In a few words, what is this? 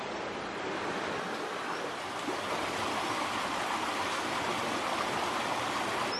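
river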